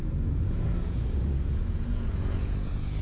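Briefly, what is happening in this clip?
Dense, steady road rumble of a bicycle riding fast downhill on rough, pot-holed pavement.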